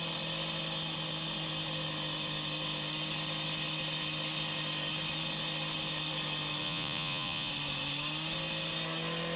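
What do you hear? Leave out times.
Two-stroke gas cut-off saw running at a steady high speed as it cuts a marble paver.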